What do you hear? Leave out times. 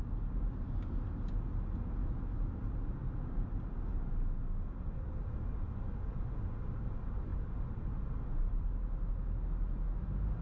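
Steady low rumble of a car driving, heard from inside the cabin: tyre and engine noise.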